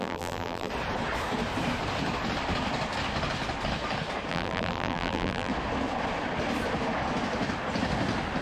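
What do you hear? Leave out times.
Running noise of a moving passenger train heard at an open window: a steady loud rush with the wheels clattering over the rail joints, while another passenger train passes close alongside on the next track.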